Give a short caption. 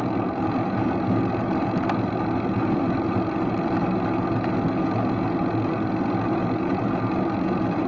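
A steady, loud engine-like hum that holds one pitch, with a constant noisy rush underneath.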